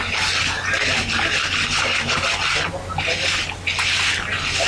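Rubber punching balloon, worn inside out over a hand, rubbed back and forth on hair to build static: a quick run of scratchy strokes, about five a second, that slows to a few longer strokes in the second half.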